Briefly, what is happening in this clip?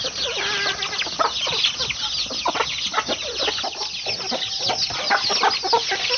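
A flock of chickens clucking as they feed.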